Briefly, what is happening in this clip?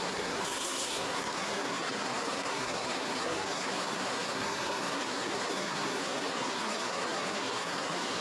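Steady rush of river current flowing over rocks close to the microphone.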